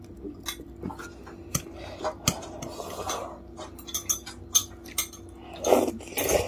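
Metal chopsticks clinking and tapping against a pot and bowl in scattered light clicks while ramyeon is eaten, with a louder stretch of eating noise near the end.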